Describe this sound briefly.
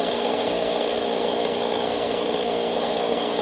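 Ported Stihl 026 two-stroke chainsaw running at working speed.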